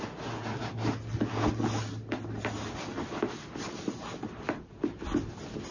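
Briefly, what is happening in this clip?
Handling noise of a bag organizer being fitted into a Louis Vuitton Tivoli PM handbag: soft rustling and rubbing with scattered light scuffs and knocks.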